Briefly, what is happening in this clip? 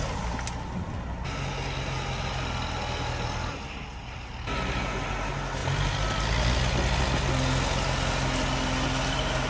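Farm tractor's diesel engine running under load as its front blade shoves tree stumps and brush, with branches cracking now and then. The engine sound breaks off and resumes abruptly several times.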